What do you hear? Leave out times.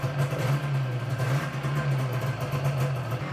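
Yamaha Phazer II snowmobile's two-stroke engine running on its first heat cycle after a rebuild, its speed wavering up and down. It sounds pretty good.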